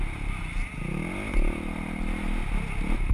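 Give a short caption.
Dirt bike engine heard up close from the bike itself, revving up and down again and again as the rider accelerates and backs off around a motocross track. Scattered sharp knocks from the bike crossing the rough ground.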